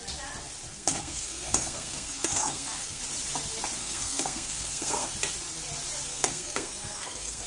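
Sliced onions sizzling in hot oil in a kadai while a steel spoon stirs them, scraping and clinking against the pan about nine times at uneven intervals.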